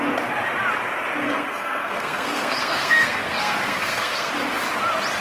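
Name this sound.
ambience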